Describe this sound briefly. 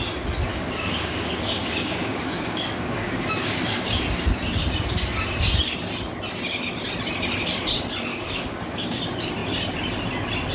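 Young Alexandrine parakeets giving repeated short squawks and chattering calls over a steady background noise.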